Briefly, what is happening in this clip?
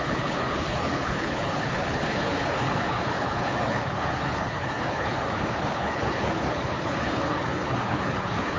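Oslo SL95 articulated trams running on street track.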